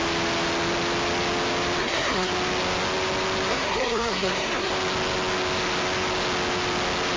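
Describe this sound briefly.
OS 95 glow engine of a Great Planes Cosmic Wind model racer running steadily in flight, heard from an onboard camera over a constant hiss of air.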